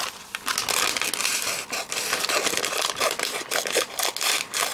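Thin plastic packaging crinkling as it is handled and cut by hand, a dense run of quick, irregular crackles.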